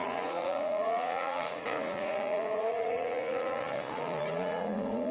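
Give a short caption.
Supercar engines, a Porsche 911 Turbo and Lamborghini Gallardo Spyders, accelerating hard one after another past the camera.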